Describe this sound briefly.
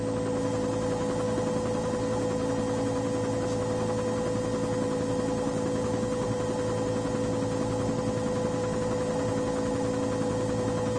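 Steady aircraft cabin noise: a constant low drone with a high, even whine and hiss.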